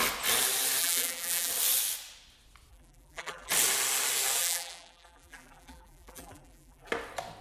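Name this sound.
power drill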